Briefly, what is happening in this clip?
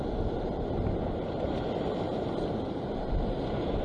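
Wind blowing on the microphone over the steady wash of sea waves.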